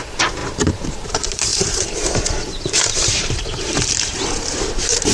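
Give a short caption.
Packaging being handled: plastic bags crinkling, cardboard flaps and a foam insert rustling, with scattered light clicks and knocks as parts are lifted out of the box.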